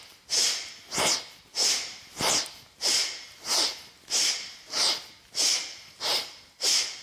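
A woman's strong, rhythmic breathing during an alternating rope-pull arm exercise: short, forceful breaths at an even pace of about three every two seconds.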